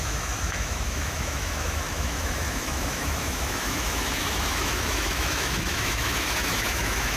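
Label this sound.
stream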